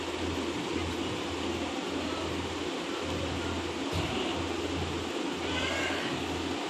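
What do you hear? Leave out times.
Steady low background hum with no speech.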